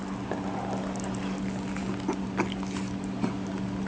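A man biting into and chewing a mouthful of burger, with faint, scattered wet mouth clicks, over a steady low hum.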